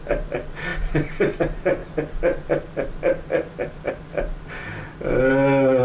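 A voice laughing in a long, rapid cackle of about five 'ha's a second. About five seconds in it turns into one drawn-out held 'ahh' lasting nearly two seconds, which sags in pitch as it ends.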